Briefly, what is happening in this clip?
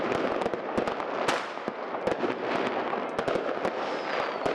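Dense fireworks: a continuous crackle of firecrackers and bangs.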